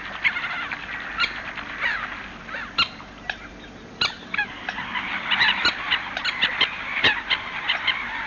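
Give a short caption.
A mixed flock of lake waterbirds calling in many short, sharp notes over a noisy wash of sound.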